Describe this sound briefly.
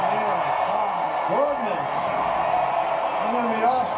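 A man speaking, with steady arena crowd noise underneath.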